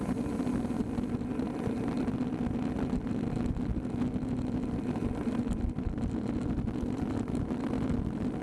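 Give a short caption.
Steady engine drone at an even, unchanging pitch, as of a motor vehicle running at constant speed, mixed with road and wind noise.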